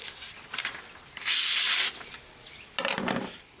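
A sheet of paper rasping once for about half a second, then a few sharp handling knocks.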